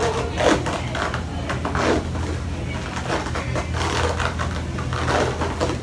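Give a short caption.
Green cohesive vet wrap being unrolled and wound around a dog's bandaged foreleg, a run of short crackles and rustles, over a steady low room hum.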